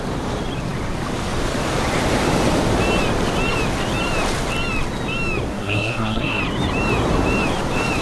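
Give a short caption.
Wind buffeting the microphone, a steady low rumbling rush, over the wash of sea water.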